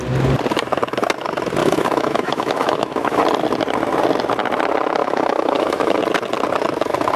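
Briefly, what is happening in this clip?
Skateboard wheels rolling over stone paving, broken by many sharp clacks of the board popping and landing.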